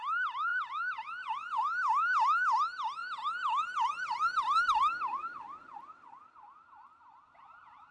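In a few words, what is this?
siren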